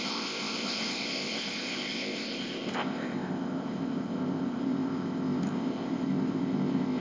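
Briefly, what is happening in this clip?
Electric freight train led by an FS E656 locomotive approaching, its rumble growing steadily louder.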